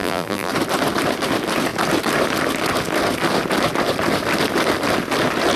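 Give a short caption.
Paper raffle tickets being shaken and churned in a clear plastic bag: a steady crinkling rustle full of quick clicks.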